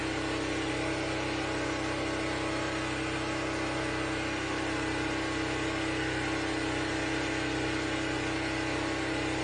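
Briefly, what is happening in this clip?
The 13-horsepower engine of a high-pressure sewer jetter running steadily under load, with water jetting through the hose into a grease-clogged drain.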